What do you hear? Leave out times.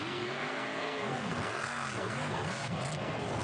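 Mega truck engines revving hard under full throttle, their pitch climbing and dropping again and again as the trucks race and slide on dirt.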